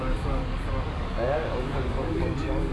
Berlin, Cafe Kotti - Cafe Kotti, balcony
outside on the balcony
Berlin, Deutschland, 9 October 2011